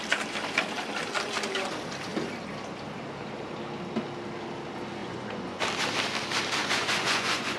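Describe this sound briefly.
Commercial kitchen at work: a steady background hum with a few clatters of utensils.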